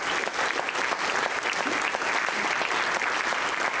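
An audience applauding: many people clapping at once, steady and sustained, in response to the speaker's applause line.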